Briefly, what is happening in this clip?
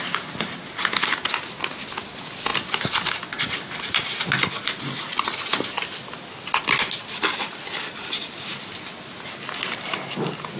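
Sheet of origami paper being folded and creased by hand: irregular crisp crinkles and rustles, with a few sharper crackles.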